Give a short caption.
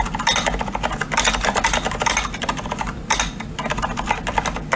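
Typing on a custom Exent mechanical keyboard fitted with 67g Zilents silent tactile switches and SA-profile keycaps.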